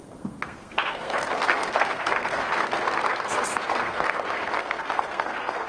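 Audience applauding: a few claps start just after the beginning, swell into full, steady applause about a second in, and carry on.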